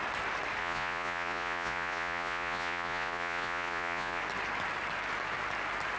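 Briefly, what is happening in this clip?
Large audience applauding, dense steady clapping that keeps up without a break.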